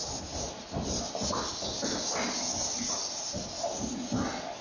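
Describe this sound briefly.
A whiteboard eraser scrubbed back and forth across a whiteboard, a dry rubbing in repeated strokes.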